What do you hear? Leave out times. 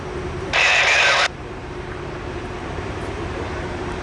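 Low rumble and steady hum of Norfolk Southern diesel locomotives hauling a coal train up the grade, out of sight and slowly growing louder.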